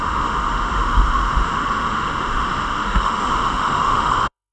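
Ocean surf washing onto the beach, with wind rumbling on the microphone; it cuts off suddenly near the end.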